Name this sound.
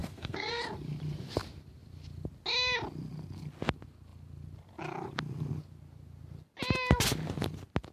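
cat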